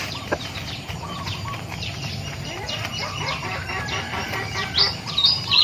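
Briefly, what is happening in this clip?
Backyard chickens, a rooster and hens, clucking while they peck at grain. A songbird calls several times in quick runs of short, high, falling notes.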